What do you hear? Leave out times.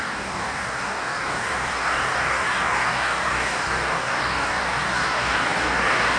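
British Rail Class 14 diesel-hydraulic locomotive D9555 drawing slowly closer, its diesel engine a low steady hum.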